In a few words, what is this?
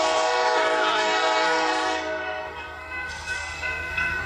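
train horn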